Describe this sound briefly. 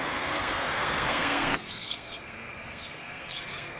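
Street ambience of passing cars and birds chirping.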